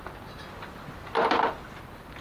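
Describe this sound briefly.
Hand tools and metal parts at an engine's exhaust manifold: faint, scattered light ticks.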